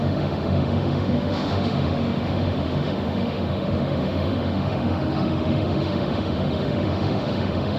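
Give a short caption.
Road traffic crossing a steel truss bridge, heard as a steady low rumble and hum of engines and tyres.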